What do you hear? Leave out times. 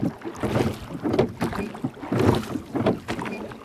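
Wind buffeting the microphone, mixed with water splashing and lapping around a small rowing boat under way, in uneven gusty surges.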